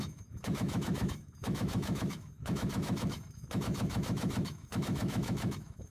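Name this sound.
machine gun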